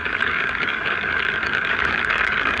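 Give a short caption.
Steady wind and road noise on a bike-mounted action camera while cycling, with frequent short clicks and knocks as the bike and camera mount jolt over the road surface.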